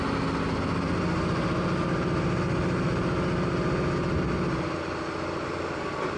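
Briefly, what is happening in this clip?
Caterpillar 336E hydraulic excavator's diesel engine running steadily under load while it lifts and swings a precast concrete pavement panel.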